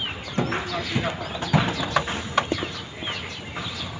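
Short, falling bird chirps repeating every second or so, with a few sharp knocks in the middle and faint voices in the background.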